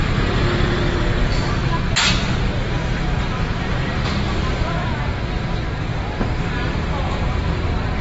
左營區果峰里, Kaohsiung City - In the bazaars and markets
In the bazaars and markets within the community, Traffic Sound, The weather is very hot